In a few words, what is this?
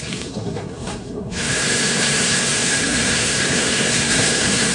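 hiss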